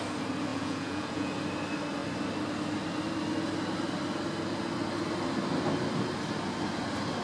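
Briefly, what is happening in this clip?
Electric commuter train heard from inside the carriage as it moves through an underground station, traction motors whining upward in pitch as it picks up speed over a steady rumble.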